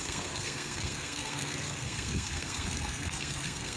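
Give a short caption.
Stone tiered garden fountain, water trickling from its upper bowl into the basin below in a steady splashing stream. Irregular low rumbling gusts run underneath.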